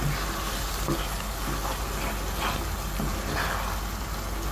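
Wooden spatula stirring thick lapshi, cracked-wheat porridge cooking in ghee with melted jaggery in a non-stick pan, over a soft, steady sizzle, with a light knock of the spatula about a second in.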